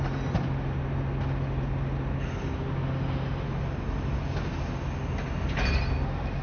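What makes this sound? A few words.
motor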